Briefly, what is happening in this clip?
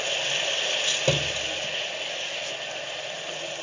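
Spiced vegetables sizzling in oil in an aluminium pressure cooker as washed rice is tipped in from a steel bowl and stirred.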